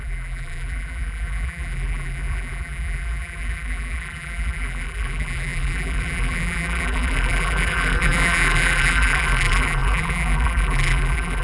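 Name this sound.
car engine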